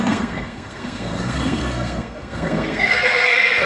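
A horse whinnying, the call coming in the last second or so.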